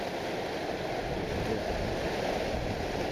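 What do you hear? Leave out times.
Sea surf washing in over a rocky shore, a steady rush of waves, with wind buffeting the microphone in low rumbling gusts.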